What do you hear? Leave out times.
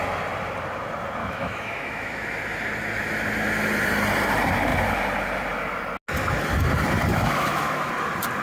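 A train crossing a steel girder railway bridge.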